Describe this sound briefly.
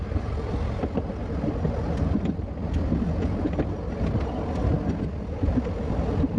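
Rail vehicle running along narrow-gauge track: a steady low rumble with frequent short clicks, and wind on the microphone.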